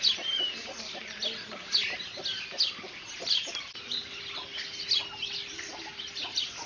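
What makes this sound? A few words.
songbirds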